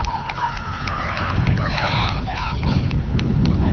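Spectators shouting and cheering, several voices overlapping with no clear words, some high and shrill about halfway through, over wind rumbling on the microphone.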